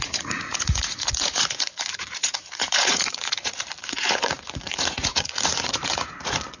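A trading card pack's wrapper being torn open and crinkled by hand, a long run of sharp crackling.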